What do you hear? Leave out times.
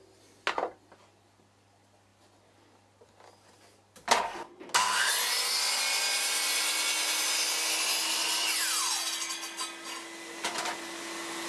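Wooden blocks knocking and clicking as they are handled.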